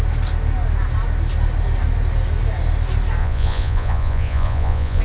Keelung, Taiwan - Bus
inside the Bus, Sony PCM D50 + Soundman OKM II
24 June, 17:03